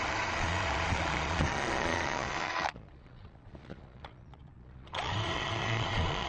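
Power drill boring pilot holes through a pressure-treated wooden stake: the motor whines up to speed and runs steadily for about three seconds, stops, then starts again for the next hole about five seconds in.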